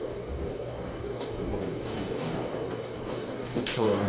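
Steady low hum of a running drum fan (air mover), with faint voices in the background.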